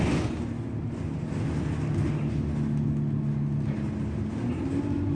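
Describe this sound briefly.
Interior noise of a single-deck diesel bus under way, heard from inside the passenger cabin. The engine drone changes pitch several times as the bus accelerates and shifts gear.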